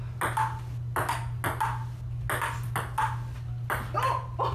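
Table tennis ball clicking off the table and paddles in a continuous rally, a quick run of sharp clicks, about three or four a second, often in close pairs.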